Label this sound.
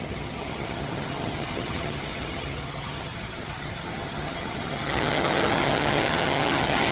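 surf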